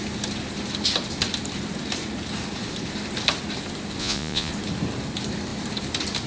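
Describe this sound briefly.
Heavy thunderstorm rain falling steadily.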